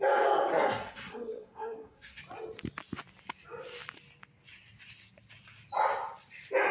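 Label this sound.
dog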